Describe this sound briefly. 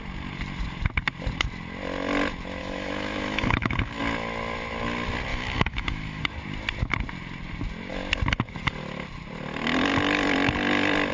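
Honda CRF 250 dirt bike's four-stroke single-cylinder engine revving hard, its pitch climbing and dropping again and again with the throttle and gear changes, heard from on the bike itself. Sharp knocks and clatter from the bike going over rough ground run through it.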